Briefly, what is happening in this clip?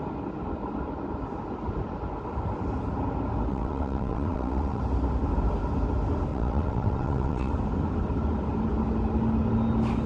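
Road traffic.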